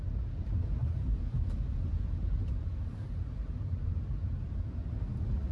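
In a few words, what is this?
car interior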